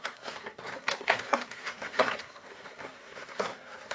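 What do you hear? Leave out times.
Packaging being handled and opened.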